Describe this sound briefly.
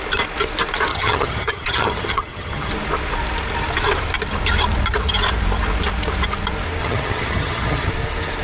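Thick meat curry bubbling and spitting in an open pot on the stove.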